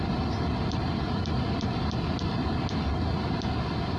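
Short, high ticks from a VW Passat B7's instrument cluster, one for each step as the multifunction display's settings menu is scrolled, about eight at uneven spacing. A steady low rumble runs underneath.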